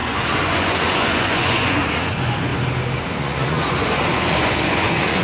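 Road traffic of heavy vehicles: truck and bus engines running close by, a steady low engine hum under road noise. The hum rises slowly in pitch and grows a little louder toward the end.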